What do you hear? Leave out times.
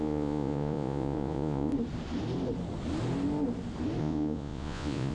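Jet ski engine running at speed.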